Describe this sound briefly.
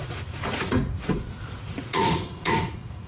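Torque wrench and ratchet working the 18 mm nut and bolt of a rear shock's lower mount.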